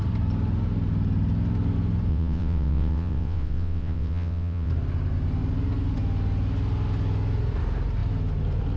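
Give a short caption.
Side-by-side UTV engine running at low speed as the vehicle crawls over slickrock, its pitch rising and falling with the throttle.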